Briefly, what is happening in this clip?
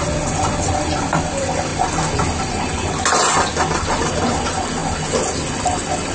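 Lentil fritters deep-frying in hot oil, a steady bubbling sizzle.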